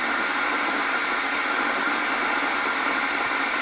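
Steady hiss from a homemade Tesla-coil-type high-voltage coil running while it charges a drained battery, even and unchanging throughout.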